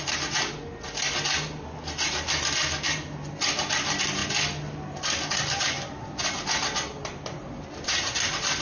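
An orange rubbed against a metal box grater to take off its zest: quick rasping scrapes in runs of several strokes, roughly one run a second, with a couple of short pauses.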